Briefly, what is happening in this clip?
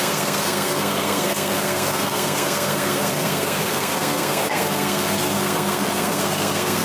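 Steady electrical hum of aquarium air pumps over running, dripping water from the linked tank system.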